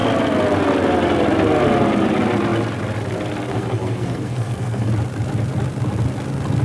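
Crew bus engine slowing as it pulls up, its pitch falling over the first few seconds, then running at a steady low idle.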